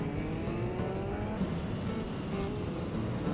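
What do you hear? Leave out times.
Motorcycle engines accelerating, the pitch climbing and dropping back several times as the bikes shift up through the gears, over steady road and wind noise.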